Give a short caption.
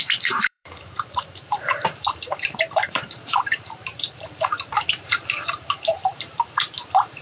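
Water dripping and trickling from a small bamboo waterwheel into a shallow pond, a steady patter of many small drips.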